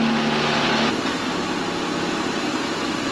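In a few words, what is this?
car engine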